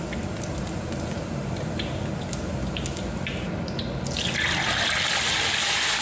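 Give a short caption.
Pieces of marinated pig skin deep-frying in a wok of hot oil, a steady sizzle with small pops.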